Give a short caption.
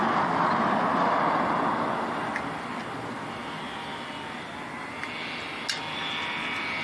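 Caulking gun laying a bead of sealant.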